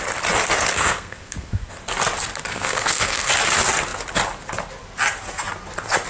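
Plastic courier mailer bag crinkling and rustling as it is cut open with scissors and pulled apart, in irregular bursts with a brief lull. There is one sharp tap near the end as a cardboard box is handled.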